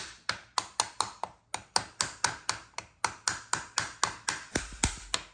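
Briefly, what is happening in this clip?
Hammer tapping on a block of wood held against a PVC pipe, driving a metal dust cap onto a wheel hub.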